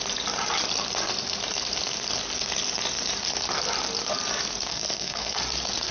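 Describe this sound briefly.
Shrimp frying in olive oil in a pan, a steady sizzle. A few sharp clinks of a utensil against the pot and plate break through as boiled calamari rings are lifted out.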